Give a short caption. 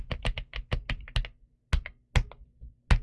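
Royal Kludge R75 mechanical keyboard with RK Cream/Chartreuse linear switches and PBT Cherry-profile keycaps being typed on fast and continuously.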